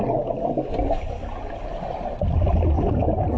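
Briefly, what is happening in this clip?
Muffled rushing and bubbling water picked up by a camera held underwater.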